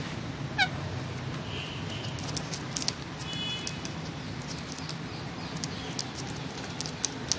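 Indian ringneck parakeets: one short falling squawk about half a second in, a couple of brief high chirps around the middle, and many light clicks from the birds moving about on the tabletop, over a steady low hum.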